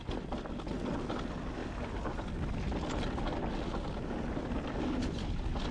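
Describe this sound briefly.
A mountain bike descending a rough dirt trail: wind buffeting the microphone with a steady low rumble, tyres rolling over dirt and rock, and frequent sharp clicks and rattles from the bike over bumps.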